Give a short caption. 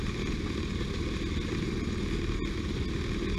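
Motor jigger running steadily along the rails, its small engine holding an even, unchanging note.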